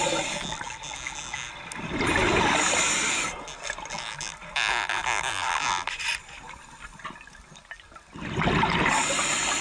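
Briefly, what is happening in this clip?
A diver breathing underwater through a regulator.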